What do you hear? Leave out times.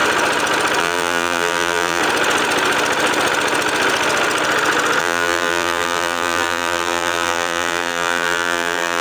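Kubota ER75 single-cylinder diesel engine running steadily under a light load, turning a concrete mixer through a belt and pulley. It is being run up to warm after standing unused.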